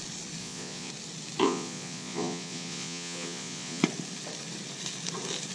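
Chicken wings sizzling steadily on the grates of a Camp Chef FTG600 propane grill, with a few sharp clicks of metal tongs as the wings are turned, the loudest about one and a half and four seconds in.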